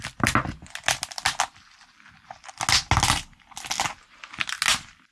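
Close-miked cooked lobster shell being cracked and torn apart by hand, a run of short sharp crunches and cracks in small clusters, the loudest about two and a half and four and a half seconds in.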